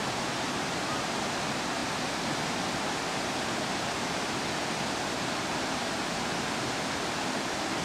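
Steady rush of a waterfall: falling water making a constant, even roar.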